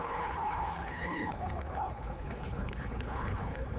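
Children's high voices shouting and cheering together as a goal is celebrated, several at once. Scattered sharp taps follow, with one short, louder knock about halfway through.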